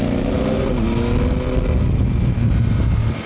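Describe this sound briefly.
Yamaha MT-09 SP's three-cylinder engine at the rider's seat, pulling hard with rising pitch.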